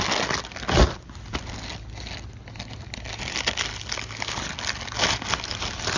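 Plastic packaging crinkling and rustling in irregular handfuls as ski goggles in their wrappers are handled and packed away, with one dull thump about a second in.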